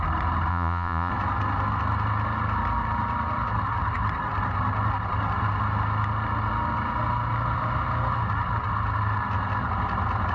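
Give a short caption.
Small motorcycle engine running steadily at low speed.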